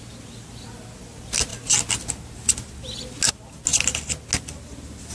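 Handling noise from a scooter carburetor and flashlight: a scatter of short, sharp clicks and light metallic clinks, about a dozen over four seconds, the sharpest about three seconds in.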